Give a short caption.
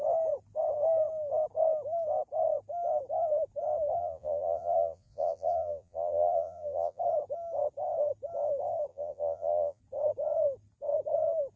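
Spotted doves cooing in a long, fast run of short repeated coos broken by brief pauses.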